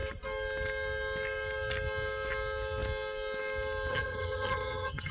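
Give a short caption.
Vehicle horn honking: a few short toots.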